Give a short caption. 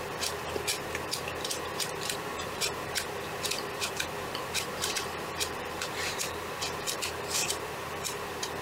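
Thin pages of a paperback coloring book being flicked over one after another.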